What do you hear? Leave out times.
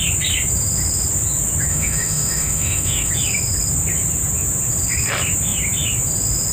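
Streamside insects, crickets or cicadas, buzzing steadily and high-pitched.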